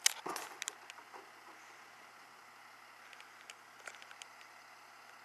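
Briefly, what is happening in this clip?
Freightliner garbage truck's diesel engine running as the truck creeps along.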